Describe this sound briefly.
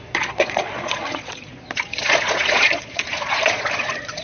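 Water poured from a plastic scoop into a plastic basin, splashing and trickling in bursts, with a hand swishing in the water and a few sharp clicks.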